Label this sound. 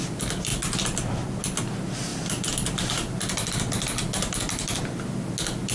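computer keyboard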